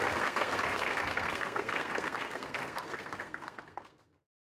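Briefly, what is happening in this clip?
Audience applauding.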